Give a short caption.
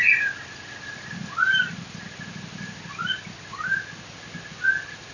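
Heavy rain falling steadily on the roof and yard.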